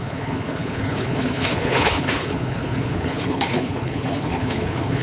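A steel ladle scraping and knocking against the side of an aluminium pressure cooker as pork, onion, tomato and spice powders are stirred together; a handful of short, separate scrapes over a steady low hum.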